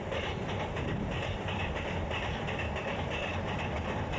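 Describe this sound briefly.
Sanyo Railway limited express electric train crossing a steel girder railway bridge: a steady rumble with rhythmic wheel clatter on the rail joints (gatan-goton).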